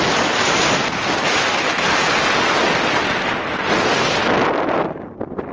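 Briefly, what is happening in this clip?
Wind rushing on the microphone in a moving car.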